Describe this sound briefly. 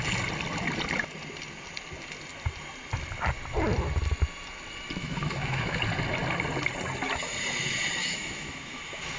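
Scuba diver breathing through a regulator underwater.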